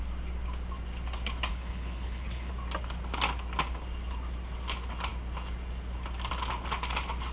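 Air bubbles from a volcano aquarium ornament rising and bursting at the water surface in irregular small clicks and ticks, over a steady low hum.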